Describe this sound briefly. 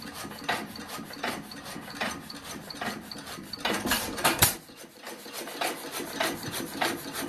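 New Holland 1½ horsepower single-cylinder, hopper-cooled hit-and-miss engine running, with a quick, even ticking from its valve gear and governor latch as the flywheels coast.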